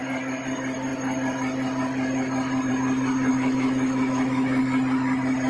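Horizontal milling machine running, its spindle turning the arbor and cutter: a steady hum with a fast pulsing beat beneath it, slowly getting louder.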